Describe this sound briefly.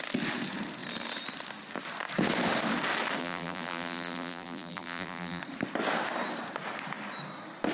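Aerial fireworks going off in quick succession.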